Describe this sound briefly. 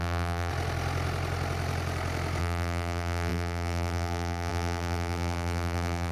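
Ford Major tractor's engine running steadily under load while pulling a two-furrow plough.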